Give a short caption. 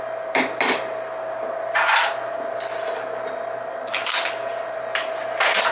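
Irregular knocks, clicks and brief scrapes of a plastic cutting board being handled and food scraps cleared from it, over a steady faint hum.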